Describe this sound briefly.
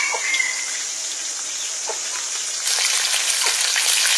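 Chicken pieces frying in hot oil in a pot.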